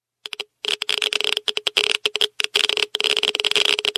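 Radiation dosimeter crackling and buzzing at a high count rate: rapid, irregular clicks that crowd into chattering runs with a shrill tone, starting about half a second in.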